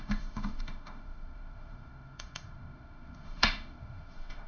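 Light clicks and taps of trading cards and their plastic holders being handled, a few small clicks in the first second and one sharper click a little past the middle, over a faint steady hum.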